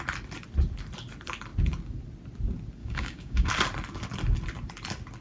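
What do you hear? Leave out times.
Foil wrapper of a Pokémon card booster pack crinkling in irregular rustles as it is handled and opened.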